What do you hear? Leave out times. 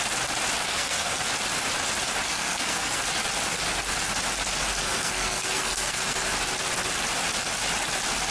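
Steady rain drumming on an iron roof and the wet ground, a dense hiss full of fine drop ticks.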